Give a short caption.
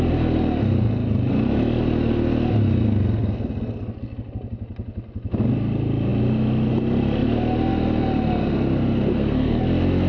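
Polaris Sportsman ATV engine revving up and down under throttle, heard close from the machine.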